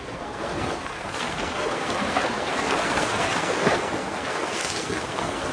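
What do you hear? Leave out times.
Outboard-powered rigid inflatable boat under way: a steady rush of water and wind, with the motor blended into the noise.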